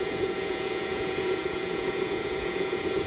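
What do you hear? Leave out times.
Fire-extinguisher waste-oil stove burning under forced draught from a blower pipe.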